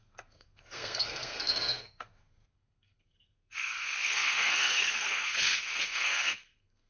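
Cordless drill briefly spinning a chamfer into the entrance of a drilled hole in cast iron, a whining run of about a second. Then a compressed-air blow gun hisses steadily for about three seconds, clearing the cast-iron dust from the hole.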